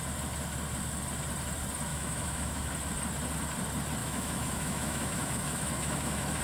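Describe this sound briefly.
Maxxi Bimo 102L rice combine harvester running.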